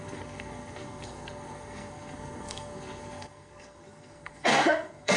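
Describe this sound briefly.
A person eating.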